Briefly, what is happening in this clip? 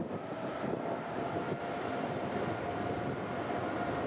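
Boeing 777-200ER's jet engines running at takeoff thrust.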